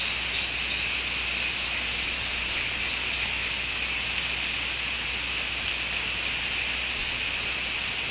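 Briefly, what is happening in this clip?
Steady hiss of wet tropical forest ambience.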